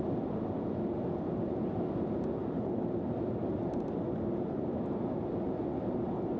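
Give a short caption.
Steady tyre and road noise inside a Nissan Leaf electric car cruising on an expressway.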